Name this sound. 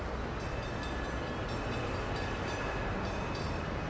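siren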